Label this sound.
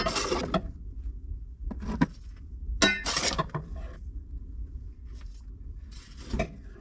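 metal scraping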